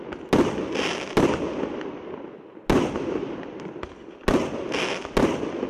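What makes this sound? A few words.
fireworks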